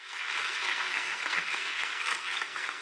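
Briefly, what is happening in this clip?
Audience applauding.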